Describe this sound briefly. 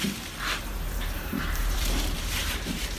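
A hand-pump pressure sprayer hisses in short, uneven spurts as medicated solution is sprayed onto a dog's coat, with gloved hands rustling and rubbing through the wet fur.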